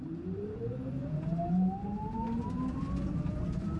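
Electric motor whine of the Nissan Leaf Nismo RC race car, with its production Nissan Leaf powertrain, rising steadily in pitch as the car accelerates hard, heard from inside the cabin over a low road and tyre rumble.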